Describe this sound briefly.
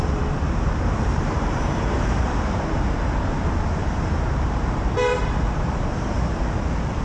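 Steady city road traffic noise, with two short car horn toots.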